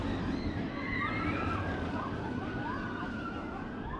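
Steady rumble of a spinning roller coaster's cars running along the steel track, with high wavering screams from riders over it.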